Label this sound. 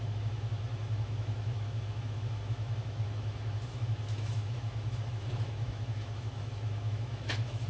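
food containers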